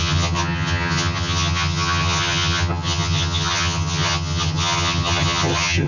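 A steady low hum, with scattered light clicks and rustles of food being handled at a kitchen counter.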